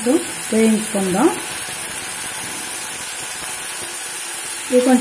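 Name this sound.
frying pan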